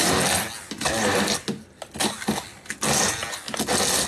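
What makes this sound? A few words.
stick blender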